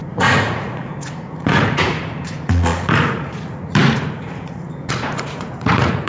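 Football being kicked and bouncing on an asphalt court: a string of sharp thuds, roughly one a second.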